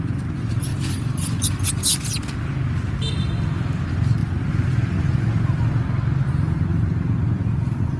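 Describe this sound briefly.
Steady low rumble of a running motor vehicle engine.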